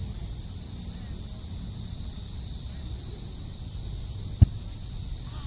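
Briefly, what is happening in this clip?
Steady high-pitched insect chorus.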